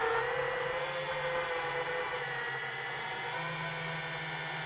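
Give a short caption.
FPV quadcopter's electric motors and propellers whining steadily, the pitch wavering up and down as the throttle changes.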